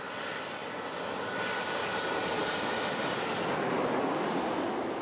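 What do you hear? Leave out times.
Airliner on landing approach passing low overhead.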